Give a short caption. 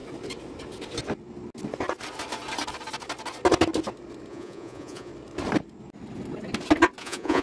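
Crisp sweet potato chips clattering and scraping against a nonstick air fryer basket as they are handled and tipped out, with sharp clicks at irregular moments.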